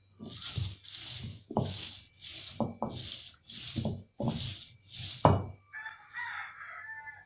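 Stone roller rolled back and forth over a flat stone grinding slab, crushing green leaves into a wet paste: about nine rhythmic scraping strokes, roughly one and a half a second, each with a dull thud. Near the end the grinding pauses and a brief call of about a second and a half is heard.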